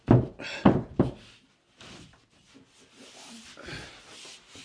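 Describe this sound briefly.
A drywall sheet being handled and fitted against wall framing: scattered knocks, thumps and scraping.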